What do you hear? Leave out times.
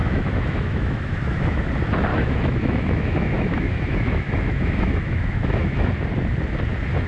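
A vehicle engine running with wind on the microphone.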